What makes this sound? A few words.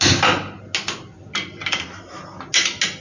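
gas lighter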